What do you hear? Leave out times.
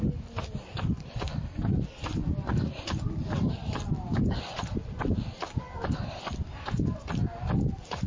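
Irregular knocks and thumps from a phone being jostled and rubbed against clothing as it is carried.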